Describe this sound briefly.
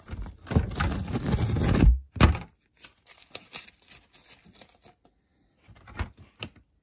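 Masking tape being peeled off a painted gaming board, in noisy bursts of ripping and crinkling, with scattered light clicks and taps of handling between.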